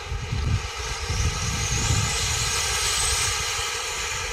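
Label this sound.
firework fountain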